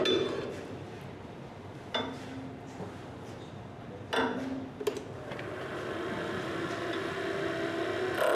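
Sharp metallic clanks and knocks as the wood lathe is set up, then the lathe running with a hum that builds. Near the end a turning tool starts cutting the square 2x4 blank round, a loud rough cutting noise.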